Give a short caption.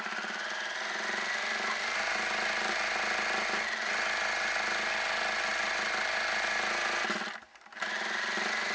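Domestic sewing machine running steadily at speed while free-motion quilting through a quilt.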